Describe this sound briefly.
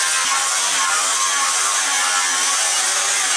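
Angle grinder with an abrasive disc grinding paint off a painted steel sheet, down to bare metal. It runs steadily with the motor's pitch wavering slightly under load.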